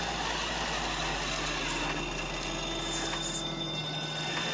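Electric motor and drivetrain of a scale RC rock crawler, making a steady low whir as it crawls slowly over rocks; the whir fades out about four seconds in.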